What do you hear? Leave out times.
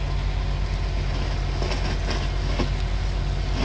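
Kubota U10 mini excavator's diesel engine running steadily, with scattered sharp knocks as the machine is manoeuvred.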